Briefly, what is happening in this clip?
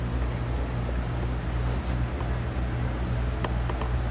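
A cricket chirping.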